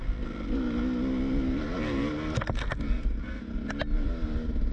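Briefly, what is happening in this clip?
Enduro motorcycle being ridden off-road, its engine revving up and dropping back over and over as the rider works the throttle, with a few sharp knocks and clatter from the bike over rough ground.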